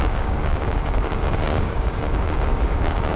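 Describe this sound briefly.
Steady wind rush buffeting the microphone of a motorcycle riding at road speed, with a heavy low rumble from the bike and its tyres underneath.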